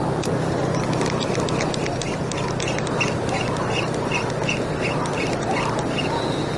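Steady wash of shallow sea water around a wading angler, with a couple of sharp clicks and a run of faint, evenly spaced ticks, about three a second, in the middle.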